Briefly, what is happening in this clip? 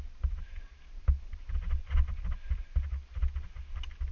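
Mountain bike ridden over a dirt trail: a steady low rumble of wind and ground on the bike-mounted camera, with constant irregular clicks and rattles from the bike over the bumps.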